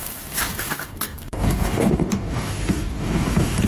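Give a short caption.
Stainless steel pressure cooker lid being handled, giving scattered light clicks and knocks.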